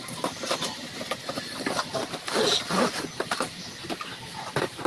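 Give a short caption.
Cardboard box and clear plastic packaging being handled: scattered clicks, knocks and rustles.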